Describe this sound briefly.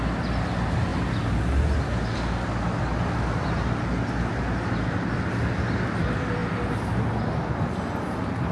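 Steady city street traffic, with the engines of passing and idling vehicles making a continuous low hum.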